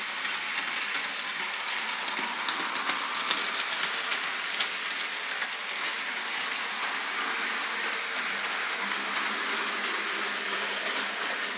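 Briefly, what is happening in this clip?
Model train running on the layout's track: a steady whir with fine, rapid clicking of the wheels on the rails.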